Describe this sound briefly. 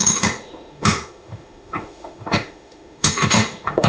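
Irregular metallic clicks and knocks of a small spanner being worked in short strokes on a chrome mixer tap body, tightening the tap's cartridge fitting.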